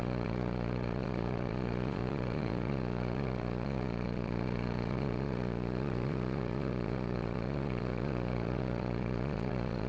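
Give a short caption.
Small single-cylinder gas walk-behind lawn mower engine running steadily.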